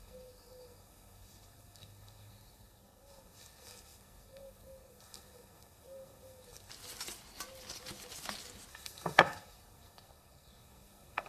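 A bird's soft low calls, short notes in pairs repeating, faint in the background. Later come light clicks and rustling as the old drawknife is handled, with one sharp knock about nine and a half seconds in, the loudest sound.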